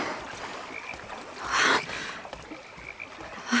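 Frogs croaking in night-time ambience, with two louder croaks about two seconds apart, one near the middle and one near the end.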